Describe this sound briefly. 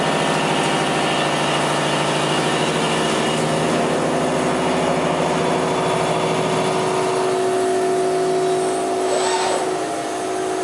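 Unisign Uniport machining centre milling a railway bogie frame: a steady hum from the spindle and cutter working the metal, with a few held pitches over a noisy grind.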